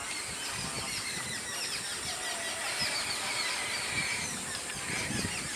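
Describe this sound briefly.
Trackside outdoor ambience.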